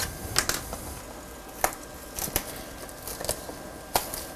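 Plastic shrink-wrap on a sealed trading-card box being slit with a small cutter and pulled at: a few separate faint crackles and rustles of thin plastic film.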